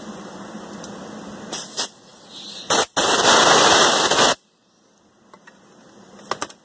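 Compressed-air blowgun blowing out freshly tapped repair-pin holes in a cast-iron small-block Chevy 400 cylinder head: a few short bursts of air, then one long, loud blast of over a second that cuts off suddenly.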